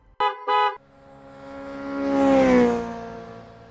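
Two short horn toots, then a motor vehicle passing by: it swells to its loudest near the end of the third second, its pitch drops as it goes by, and it fades away.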